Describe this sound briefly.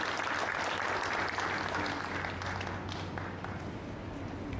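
Audience of judoka applauding.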